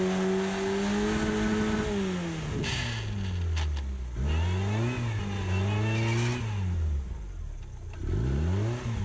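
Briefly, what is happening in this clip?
Suzuki SJ410 off-roader's engine revving hard in deep snow.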